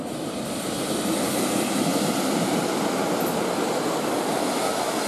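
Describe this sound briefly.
SM42 diesel locomotive hauling a train of passenger coaches past at close range: its engine builds as it approaches.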